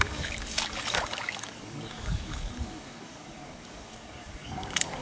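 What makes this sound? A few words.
water splashing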